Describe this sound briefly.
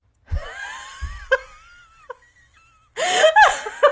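A woman's wordless vocal reactions.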